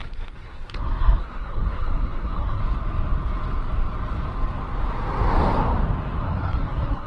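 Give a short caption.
Wind buffeting a bike-mounted camera's microphone while road cycling, with a steady rush of tyre and road noise.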